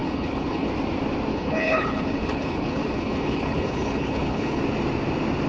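Class 82 diesel-hydraulic locomotive running steadily as its train approaches, with one short horn toot about one and a half seconds in.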